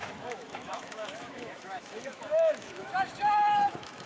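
People shouting during a lacrosse game: scattered calls and cheers, then one long, loud, high-pitched yell near the end.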